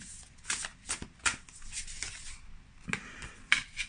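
A deck of oracle cards being shuffled by hand: a run of quick, soft papery riffles and clicks. Near the end a card is laid down on the wooden board.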